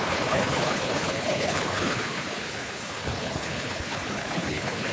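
Beach ambience: surf washing on the shore, with faint distant voices of beachgoers.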